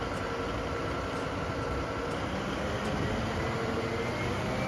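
Large mining haul truck's diesel engine running steadily, with a faint high whine that rises a little and then falls near the end.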